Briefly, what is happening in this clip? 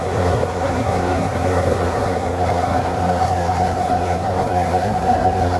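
Tractor engine running steadily under load, driving a nursery roller brush and blower that loosen soil and blow it off a rootstock stool bed.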